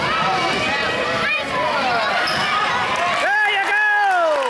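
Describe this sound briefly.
A basketball being dribbled on a hardwood gym floor, with repeated bounces, under steady chatter and shouts from players and spectators in a large, echoing gym.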